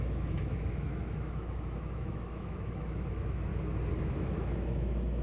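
Rooftop RV air conditioner running on cold: a steady rush of air from the fan with a constant low hum from the unit.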